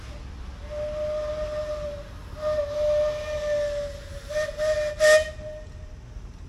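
A steam whistle blowing three blasts on one steady note, the first two about one and a half to two seconds each, the third running to about six seconds in. A short, loud rush of noise cuts in during the third blast.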